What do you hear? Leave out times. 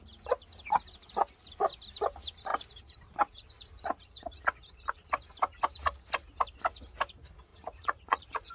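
Game-fowl chicks peeping.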